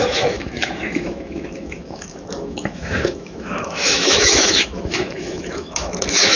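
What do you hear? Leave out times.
A person chewing a mashed-up meal of fish fingers, potatoes and spaghetti, with mouth sounds close to the microphone.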